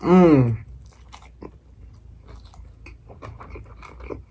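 Close-miked mouth chewing a bite of sushi, a string of faint wet clicks and soft crunches. A short voiced sound at the start, falling in pitch.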